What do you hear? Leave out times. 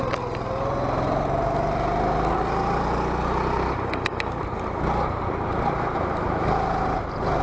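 A go-kart's small engine running hard as the kart laps the track, its pitch climbing and dropping again several times as the driver accelerates and lifts off.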